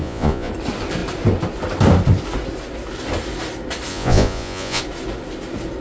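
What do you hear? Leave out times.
Kitchen clatter: scattered knocks and clinks of dishes, a bowl and cupboard and refrigerator doors being handled.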